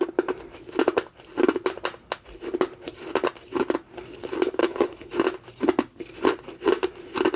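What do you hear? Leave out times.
Close-miked crunching and chewing of fired red clay: a person biting off and grinding pieces of a small baked clay pot between the teeth, a rapid run of gritty crunches with a couple of short lulls.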